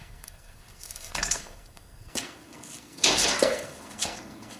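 A few knocks and metallic clattering as the motorcycle is handled, loudest in a burst about three seconds in, with footsteps on a concrete floor.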